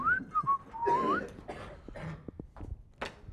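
A person whistling a short rising, warbling phrase of about a second. Rustling and a few knocks come from a flip chart stand being carried, with a sharp knock near the end.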